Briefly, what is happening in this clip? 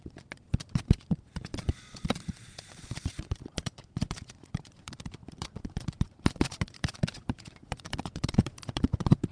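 Rotted marine plywood being pried and broken out of a fiberglass boat transom with a long-handled bar: irregular knocks, cracks and scrapes of the bar against the wood and fiberglass.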